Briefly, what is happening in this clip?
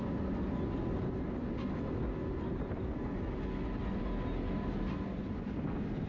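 Boat under way: the engine runs steadily with a loud, constant rumble, and wind buffets the microphone.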